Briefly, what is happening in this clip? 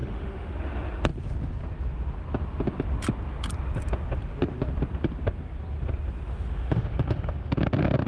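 Aerial fireworks show: a continuous barrage of shell bursts and crackle, with no gaps between the bangs.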